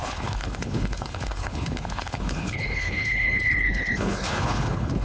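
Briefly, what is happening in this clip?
Rapid rifle gunfire, many shots in quick succession.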